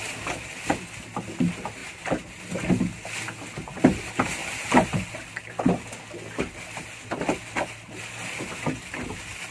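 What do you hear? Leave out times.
Water slapping and knocking irregularly against the hull of a small fishing boat at sea, over a steady hiss.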